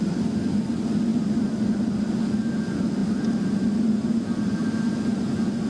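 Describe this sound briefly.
Model train cars rolling past on their track with a steady, noisy rumble.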